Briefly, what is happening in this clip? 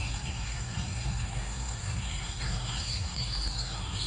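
Open-air insect and bird ambience.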